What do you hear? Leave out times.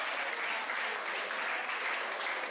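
An audience applauding steadily in a hall, with a few voices calling out over the clapping.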